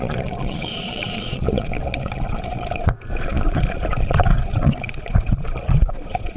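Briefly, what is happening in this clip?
Scuba regulator breathing heard underwater.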